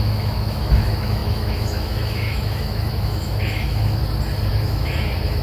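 Outdoor background: a steady low hum, with a faint short chirp repeating every second or so.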